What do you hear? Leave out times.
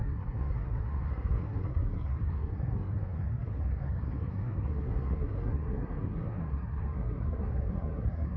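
Airbus A330-300's Rolls-Royce Trent 700 turbofans running at high power as the airliner lines up and rolls away down the runway for takeoff.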